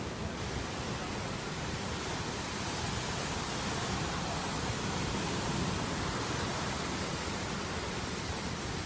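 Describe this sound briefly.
Heavy shorebreak surf breaking and washing up a sand beach.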